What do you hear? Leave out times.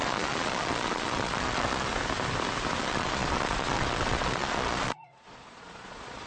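Heavy rain falling steadily on open ground and standing water, a dense even hiss.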